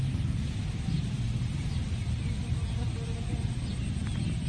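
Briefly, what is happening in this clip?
Outdoor field ambience: a steady low rumble, like wind on the microphone, with many faint short chirps and a steady, faint high-pitched tone.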